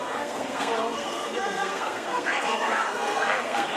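Many people talking at once: the overlapping chatter of a crowded room, with no single voice standing out.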